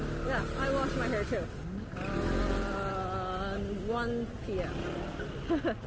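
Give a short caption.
City street ambience: a steady traffic rumble as a car and a motor scooter pass close by.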